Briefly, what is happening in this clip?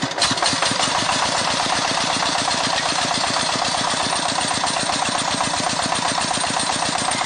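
An engine starting up.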